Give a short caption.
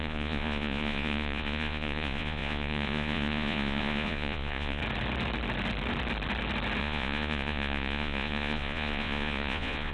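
Trike engine running hard at speed, its note rising and falling several times with the throttle and gear changes, under a dense rush of wind noise on the onboard microphone.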